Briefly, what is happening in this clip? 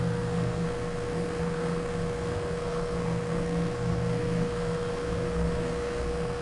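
Steady electrical hum: a few fixed low tones and one higher tone, unchanging throughout, with faint hiss beneath.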